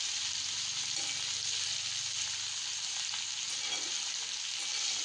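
Sliced ivy gourd sizzling in hot oil in a pan while a steel spoon stirs it, with light scraping and small clicks of the spoon against the pan. The gourd is being sautéed until it softens.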